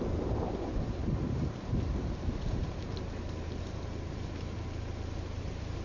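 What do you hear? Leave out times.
Wind noise on the microphone outdoors.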